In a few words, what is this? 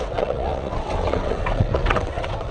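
skateboard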